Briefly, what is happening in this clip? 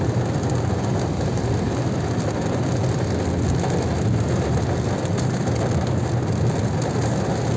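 Rain on a Mazda 3, heard from inside the cabin over the car's low steady rumble: an even wash of noise.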